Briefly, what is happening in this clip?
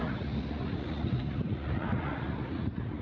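Steady low drone of a cargo ship's machinery, with wind on the microphone and a few scattered knocks.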